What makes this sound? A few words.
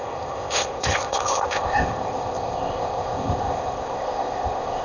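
handling noise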